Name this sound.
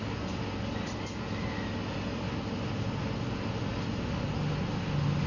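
vehicle engine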